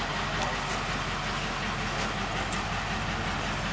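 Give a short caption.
Crane's diesel engine running steadily with a low, even throb while the crane holds and swings a heavy precast concrete bridge section.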